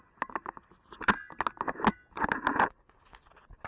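Handling noise from a camera being pulled off its mount and moved by hand: a run of sharp clicks and scraping rubs close to the microphone, busiest in the middle and thinning out near the end.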